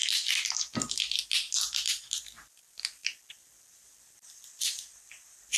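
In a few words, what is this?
piping bag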